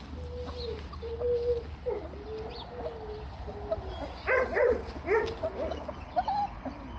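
Month-old Dalmatian puppies whimpering while suckling: a run of short, even-pitched whines, then a few louder squeals about four and a half seconds in.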